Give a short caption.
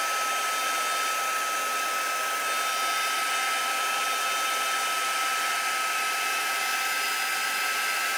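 A handheld hot-air blower running steadily, drying wet paper: a constant rush of air with a steady high whine from its motor.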